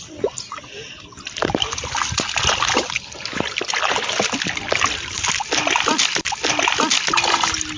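Shallow muddy paddy-field water splashing and trickling as hands grope through it and feet wade, a quick run of small splashes and drips that picks up after a quieter first second or so.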